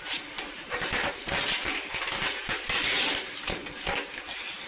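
Scattered small clicks and knocks of things being handled on a table, with a short rustle of paper a little after two and a half seconds in.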